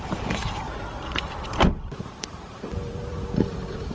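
A person getting out of a car, with clothing rustle and shuffling on asphalt, then the car door shut with a single sharp thump a little under two seconds in. A faint steady tone sounds for about a second near the end.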